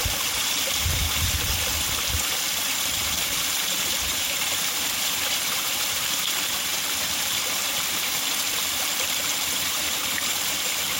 Sound effects > Natural elements and explosions
From a small stream/fall in Hvalvik, on the Faroe Islands. Recorded with Samsung phone.